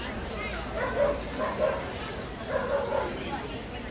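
A dog barking a few short barks, about three or four within a couple of seconds, over steady crowd chatter in a large hall.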